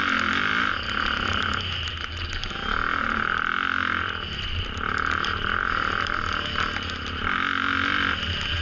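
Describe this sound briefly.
Dirt bike engine revving up and easing off again and again as the rider works the throttle over rough ground, with a few sharp knocks from the bike.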